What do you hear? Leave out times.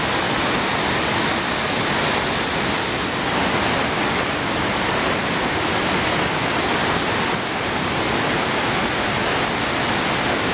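Iguazu Falls' water pouring down: a steady, dense rushing roar that never breaks.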